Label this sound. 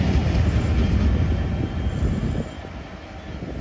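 diesel locomotive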